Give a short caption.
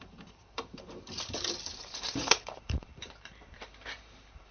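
Festool miter saw making two crosscuts through narrow wood strips.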